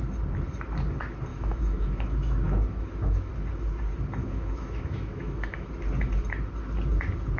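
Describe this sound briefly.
A cat eating from a dish right at the microphone: many quick, irregular licking and chewing clicks over a heavy low rumble.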